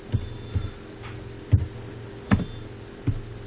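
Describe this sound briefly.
Computer keyboard being typed on.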